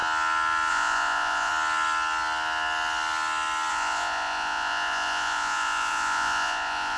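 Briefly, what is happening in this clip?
Small cordless airbrush compressor motor running steadily with a buzzing hum while driving an Iwata Eclipse airbrush, an air-hungry brush for such a compressor.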